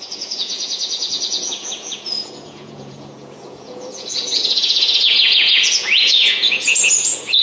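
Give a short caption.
Small birds chirping and calling in short phrases.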